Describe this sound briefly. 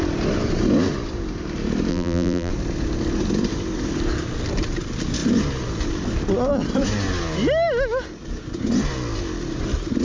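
Yamaha YZ250 two-stroke dirt bike engine, heard from on the bike, revving up and down under the rider's throttle.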